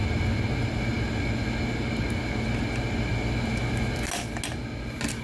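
Steady low hum of room background, broken about four seconds in by a few sharp clicks of handling noise as the phone and magnifying lens are moved against each other.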